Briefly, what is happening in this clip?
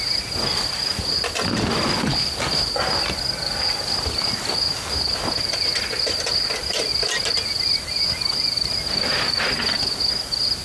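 Crickets chirping in a steady high, pulsing trill. Scattered soft rustles and knocks sit over it.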